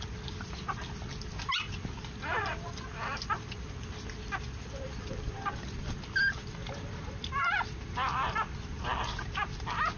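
Newborn Doberman-cross puppies squeaking and whimpering, a string of short high-pitched squeals that come more often in the second half, while the mother dog licks a just-born puppy.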